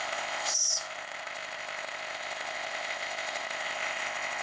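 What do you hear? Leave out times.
Ball-raced Jensen model 70 toy steam engine and its belt-driven generator running at high speed, a steady high whir.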